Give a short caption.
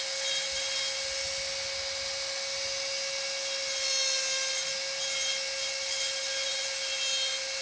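Dremel rotary tool on a flex shaft running at a steady speed with a steady whine, its carving bit grinding and rubbing into the wood.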